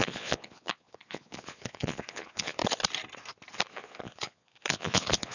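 Phone handling noise as the phone is moved and repositioned: an irregular run of scrapes, crackles and clicks rubbing right at the microphone, with a couple of short quiet gaps.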